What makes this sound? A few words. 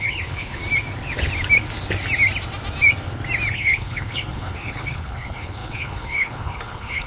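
turkey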